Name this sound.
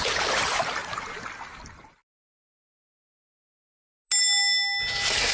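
water splash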